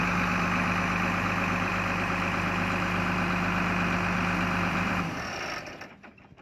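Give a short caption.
New Holland TV145 tractor's six-cylinder diesel engine idling steadily.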